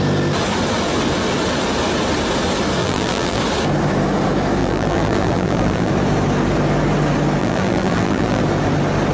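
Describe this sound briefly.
Tupolev Tu-95MS bomber's four turboprop engines and contra-rotating propellers running in a loud, steady drone with a low pitched hum. The sound changes abruptly several times.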